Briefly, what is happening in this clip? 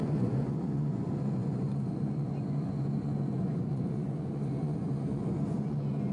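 Airbus A330-300 cabin noise in flight: a steady drone of engine and airflow noise, heaviest in the low range, with a faint steady high whine.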